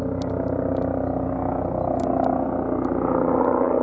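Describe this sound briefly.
Eurocopter EC145 twin-turbine helicopter flying overhead.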